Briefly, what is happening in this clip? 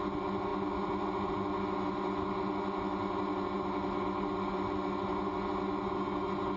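Quadcopter drone's motors and propellers whining steadily at a hover.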